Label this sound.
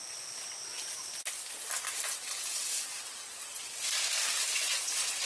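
leaf rustling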